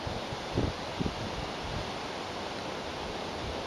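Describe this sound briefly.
Steady, even rush of a tall waterfall, a continuous hiss of falling water.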